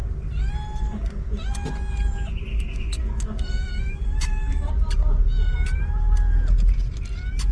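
Newborn kittens mewing while they nurse: many short, high, thin cries that rise and fall, with a louder call right at the start, over a steady low rumble.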